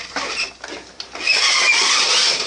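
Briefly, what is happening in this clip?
Handling noise from toys and the camera being moved at close range: scattered clicks and rubbing.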